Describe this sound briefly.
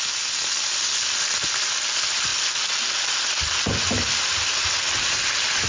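Sliced pork and onion sizzling in a frying pan, seasoned with mayonnaise and ponzu, as they are stirred with chopsticks.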